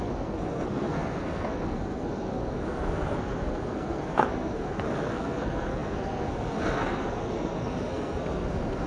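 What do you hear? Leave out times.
Steady rush of turbulent water released below a dam, churning past the bank, with some wind on the microphone.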